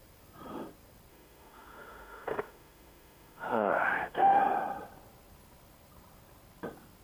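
A man's wordless groans and sighs of exasperation: two short sounds, then a longer, louder groan with a bending pitch about three seconds in.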